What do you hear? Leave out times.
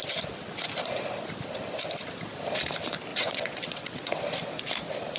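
Whittling knife slicing thin shavings from a small carved wooden figure: irregular runs of short, crisp snicks, one per cut.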